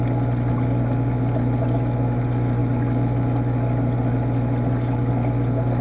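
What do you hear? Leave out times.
Aquarium pump equipment running: a steady low hum with water-circulation noise, heard through a camera submerged in the tank.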